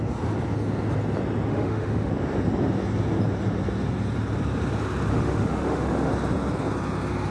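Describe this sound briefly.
Heavy bus engine running steadily under load as it climbs a mountain road.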